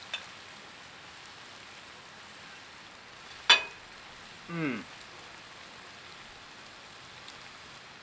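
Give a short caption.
Steak in teriyaki sauce sizzling steadily on a Blackstone flat-top griddle, with scattered short clicks and taps.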